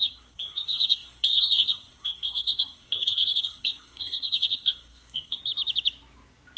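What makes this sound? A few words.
chick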